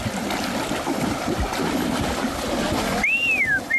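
Water splashing and sloshing as animals wade through shallow floodwater. About two and a half seconds in comes a high whistle that rises and falls, followed by a few short rising whistle notes.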